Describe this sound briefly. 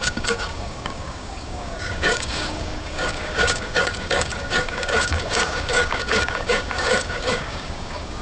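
A tilapia being cleaned against the upright blade of a boti fish-cutter: a quick run of short scraping strokes as scales and flesh are scraped and cut.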